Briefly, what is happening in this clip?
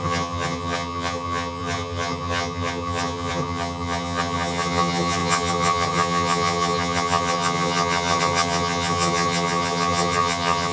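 1945 Singer 221-1 Featherweight sewing machine running at a steady speed, its motor giving a steady whine as it stitches through fabric.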